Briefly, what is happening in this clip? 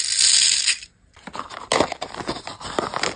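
Small hard-plastic toy pieces handled and worked: faint clicks.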